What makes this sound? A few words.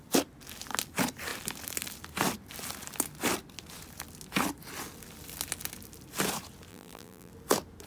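slime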